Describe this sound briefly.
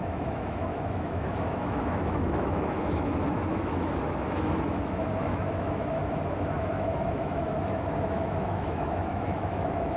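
MTR M-Train electric multiple unit running, heard inside the passenger car: a steady low rumble of wheels and running gear with a steady whine on top.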